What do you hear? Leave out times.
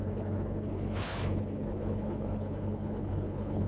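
Bobcat skid steer's diesel engine idling steadily.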